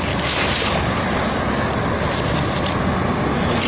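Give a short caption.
Steady hum of highway traffic, with a few short, sharp noises over it.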